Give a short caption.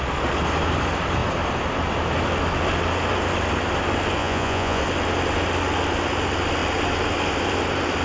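Heavy diesel earthmoving equipment working, its engines running loud and steady. A high whine sweeps up and down several times as the machines work.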